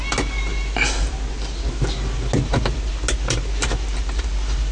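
Scattered small clicks and taps of fingers handling an LED interior cabin light in its plastic roof fitting, the loudest about two and a half seconds in, over a steady low hum.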